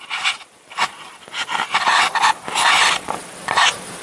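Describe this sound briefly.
Muffled rubbing and scraping picked up through an action camera's waterproof housing as it is handled, in irregular rasping bursts.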